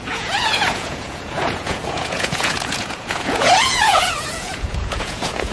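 A tent door zipper pulled twice, a short rasp about half a second in and a longer one around four seconds, each rising then falling in pitch, with rustling and handling of gear in between.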